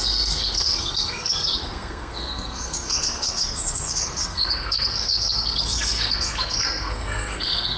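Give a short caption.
Small songbirds chirping and singing, many short high calls and trills overlapping throughout.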